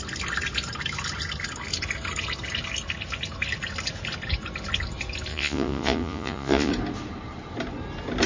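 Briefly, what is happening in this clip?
A thin stream of oil trickling and splattering into a drain pan as it runs off an oil filter's drain chute.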